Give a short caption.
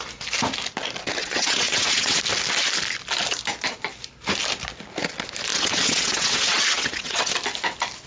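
Crinkling of foil trading-card packs and plastic box wrap as the boxes are unwrapped and the packs handled and stacked.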